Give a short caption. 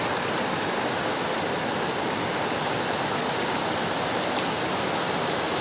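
Fast, turbulent river water rushing steadily over rocks in whitewater rapids.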